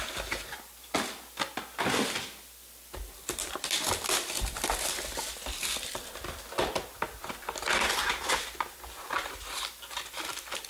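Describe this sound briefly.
Panini Prizm Draft football hobby boxes being opened by hand, with cardboard tearing and rustling and card-pack wrappers crinkling, in irregular bursts with sharp taps and knocks.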